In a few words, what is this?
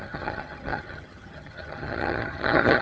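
fish splashing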